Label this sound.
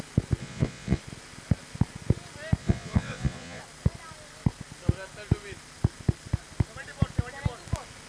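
taps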